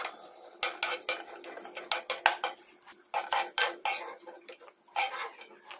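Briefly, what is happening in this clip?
Metal spoon clicking and scraping against a non-stick frying pan as dried fruit is stirred in hot oil.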